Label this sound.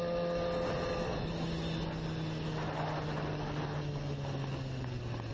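motorcycle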